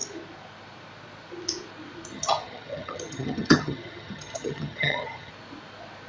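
Computer mouse clicks and a few keystrokes, irregular and faint, the loudest click about three and a half seconds in.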